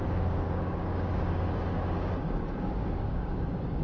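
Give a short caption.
Unimog U 406's six-cylinder diesel engine running under load as the truck drives along a gravel track.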